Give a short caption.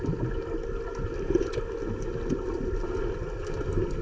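Underwater ambience picked up by a camera in its waterproof housing: a steady, muffled water rumble with scattered faint clicks and a few sharper knocks.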